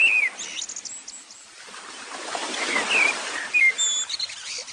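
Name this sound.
bird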